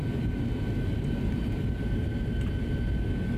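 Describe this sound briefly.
Boeing 757-200's twin jet engines spooling up to takeoff thrust for the takeoff roll, heard from inside the cabin.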